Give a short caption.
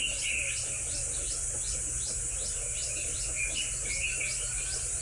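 Nature ambience of insects and birds.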